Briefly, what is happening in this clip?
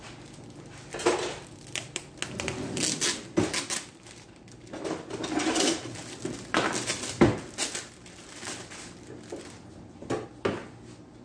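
Plastic bread bag rustling and crinkling in irregular bursts as a loaf is handled and pulled out of it.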